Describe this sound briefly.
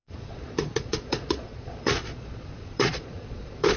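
Slime being squeezed and kneaded by hand, giving irregular sharp crackles and pops.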